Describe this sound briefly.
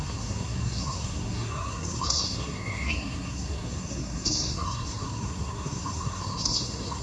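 Birds chirping outdoors.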